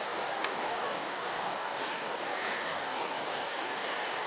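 Steady outdoor background hiss with no train yet passing, a single sharp click about half a second in, and a few faint, short high bird chirps two and a half to three and a half seconds in.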